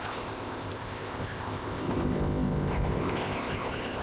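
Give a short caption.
Ocean surf washing on the beach, with wind buffeting the microphone.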